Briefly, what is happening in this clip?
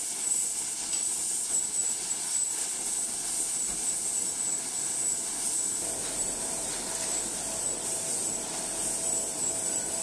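Steady din of a snow crab processing line: conveyor and drum machinery running with water spraying over the crab.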